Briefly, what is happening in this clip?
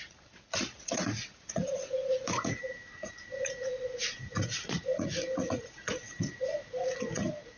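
Turkeys pecking and tearing at a crate of sprouted wheat grass: a steady scatter of sharp beak clicks and snips, with short soft calls from the flock recurring throughout.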